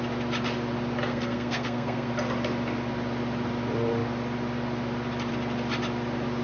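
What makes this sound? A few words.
metal parts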